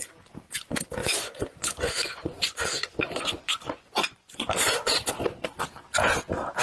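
A person chewing and smacking their lips while eating braised crucian carp: many short, irregular clicks and smacks.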